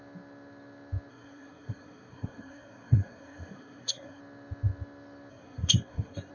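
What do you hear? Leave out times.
Steady electrical hum of an OCA separator machine running, its vacuum pump holding a phone screen assembly to the heated plate. Soft low knocks and a few faint clicks come and go irregularly over the hum as the screen is worked on.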